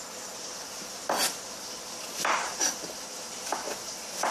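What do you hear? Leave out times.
A kitchen knife chopping vegetables on a plastic cutting board.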